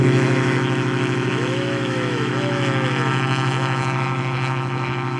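Autogyro's pusher engine and propeller at full throttle on a short take-off run, a steady droning note that holds its pitch and fades slightly toward the end.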